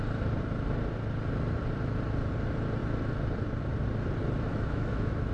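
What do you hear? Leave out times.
Motorcycle engine running steadily while riding at cruising speed.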